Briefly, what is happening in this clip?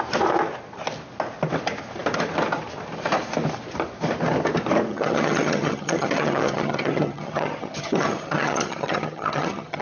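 Plastic air box and rubber intake tube being pushed and clicked back into place by hand.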